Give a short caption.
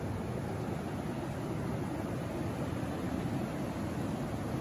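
Floodwater of a creek swollen by heavy storms, rushing and churning over fallen logs and debris.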